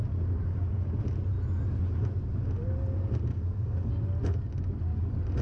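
Onboard a Wacky Worm family roller coaster: a steady, loud low rumble of the car's wheels running along the steel track, with a few sharp clacks in the second half.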